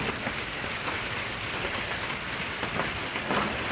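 Sleet falling on a metal carport roof: a steady, even hiss.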